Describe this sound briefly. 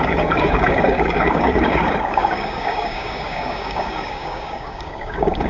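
Scuba regulator breathing underwater: a hissing inhale through the regulator.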